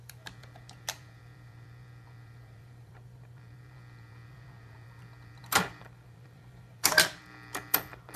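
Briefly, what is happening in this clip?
1950 Ristaucrat Dial-O-Matic 45 rpm record changer cycling to the next record: a steady low hum with scattered mechanical clicks.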